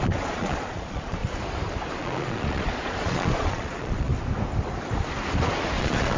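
Sea waves washing in on the shore, swelling and falling every few seconds, with wind buffeting the microphone in low thumps.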